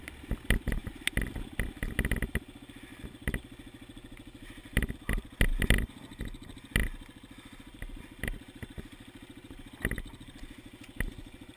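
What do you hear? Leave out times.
2013 Yamaha XT250's single-cylinder four-stroke engine running, heard from a camera on the bike.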